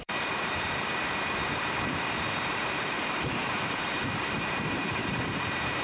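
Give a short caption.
Fire engines running steadily at the scene: their diesel engines and pumps make a continuous mechanical drone.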